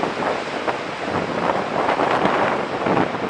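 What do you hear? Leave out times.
Wind buffeting an outdoor microphone.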